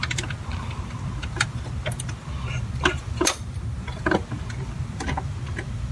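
Irregular light clicks and clinks of hand tools and parts being worked in a car's engine bay, with one louder sharp click about three seconds in, over a low steady hum.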